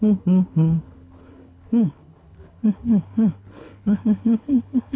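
Speech: a voice talking in short, quick syllables with a brief pause about a second in.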